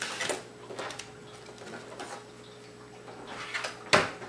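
Handling noise as a laptop is turned over on a wooden table: scattered light clicks and rubs, then one sharper knock about four seconds in as it is set down.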